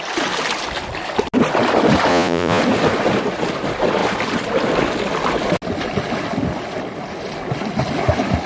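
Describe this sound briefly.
Shallow stream running steadily.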